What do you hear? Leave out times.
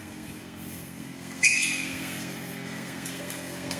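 A steady low mechanical hum, like a motor running.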